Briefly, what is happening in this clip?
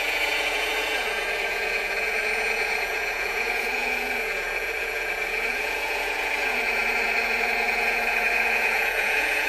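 Scale-model Caterpillar 966 wheel loader's electric drive motors and gearing whining.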